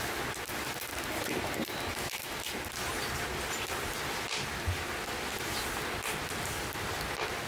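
Wood fire of square-cut pine firewood burning in an open fire pit, crackling steadily with scattered sharper pops every second or two.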